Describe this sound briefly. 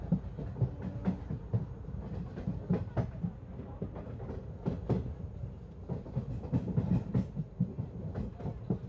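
Express passenger train running on the rails, heard from on board: a steady low rumble with the wheels clicking and clattering irregularly over rail joints.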